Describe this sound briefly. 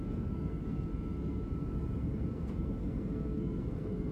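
Boeing 737 in flight heard from inside the passenger cabin: a steady, loud rumble of jet engines and airflow. A thin constant tone rides above it.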